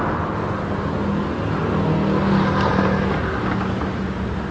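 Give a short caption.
Background road traffic.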